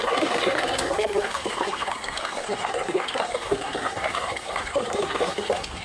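River current flowing and gurgling, an even, busy babble of small water sounds.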